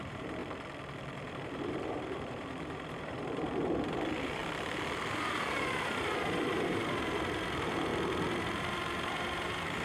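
Small steam winch, driven by a PM Research 5BI steam engine, running with a rapid mechanical clatter as it winds in the guy line and hoists a log. It gets louder about three and a half seconds in, and a thin whine falls in pitch soon after.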